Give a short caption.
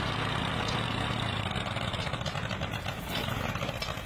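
Tractor engine running steadily, a fast even chugging with a low hum underneath.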